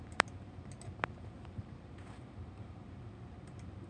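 Computer mouse buttons clicking: two sharp clicks about a second apart, then a few fainter ones, over a faint low hum.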